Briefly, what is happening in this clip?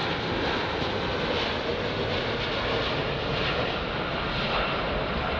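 Boeing VC-25A's four General Electric CF6-80C2 turbofan engines on landing approach as the jet flies past: a steady rumble with a high whine that falls slowly in pitch as the aircraft passes.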